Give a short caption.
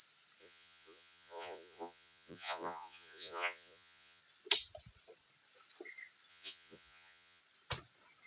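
Steady high-pitched insect drone. Scattered short knocks and thuds run through it.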